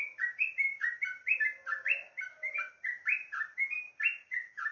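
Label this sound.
bulbul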